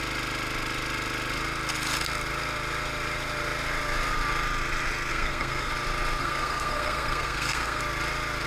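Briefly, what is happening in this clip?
The small gasoline engine of a hydraulic log splitter runs steadily, its note shifting a few times as it takes load. Several sharp cracks and knocks of oak rounds splitting and wood being handled stand out from the engine.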